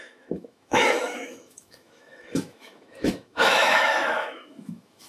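A man sighing heavily in exasperation, two long breathy exhales about three seconds apart, with a few short clicks in between.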